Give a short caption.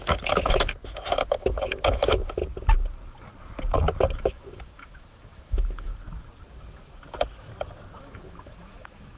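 Tiger shark biting an underwater camera housing.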